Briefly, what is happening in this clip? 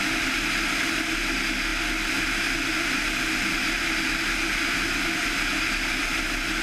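Van's RV-7's 200 hp Lycoming IO-360-A1A engine, a four-cylinder, fuel-injected flat-four, running steadily in flight, with its propeller turning. The drone holds an even pitch and level throughout.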